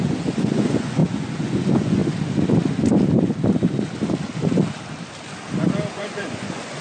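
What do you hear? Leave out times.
Small waves washing over a rocky shore, with wind buffeting the microphone.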